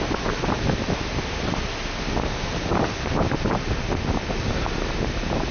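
Wind buffeting the microphone over water churning and splashing alongside a moving harbour ferry, with irregular gusts and splashes.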